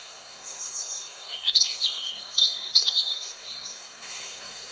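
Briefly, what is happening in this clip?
Outdoor ambience.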